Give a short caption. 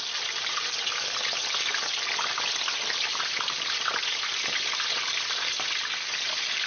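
Pieces of tilapia frying in hot oil in a wok.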